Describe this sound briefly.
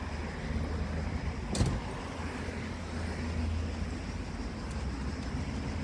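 Low, steady rumble of road traffic from cars.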